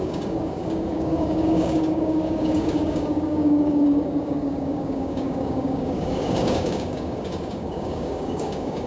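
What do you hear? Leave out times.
Interior ride noise of a 2014 NovaBus LFS hybrid-electric city bus with a Cummins ISL9 diesel and Allison EP40 hybrid drive, under way.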